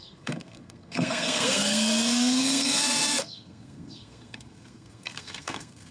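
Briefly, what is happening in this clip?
Cordless drill-driver turning the mounting screws of a car amplifier. It runs in bursts.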